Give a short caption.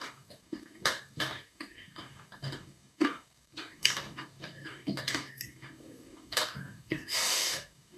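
A person chewing and eating: irregular wet smacks and clicks of the mouth.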